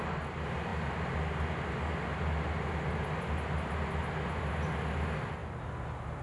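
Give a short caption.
Steady low mechanical rumble with a hiss of background noise, like distant traffic.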